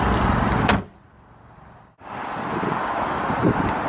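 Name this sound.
car bonnet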